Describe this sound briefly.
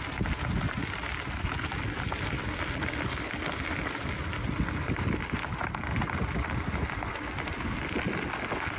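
Gravel bike tyres rolling fast downhill over a loose gravel road: a steady crackle of small stones, with wind noise on the microphone.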